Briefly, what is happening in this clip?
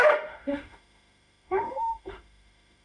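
Dogs barking and growling in play.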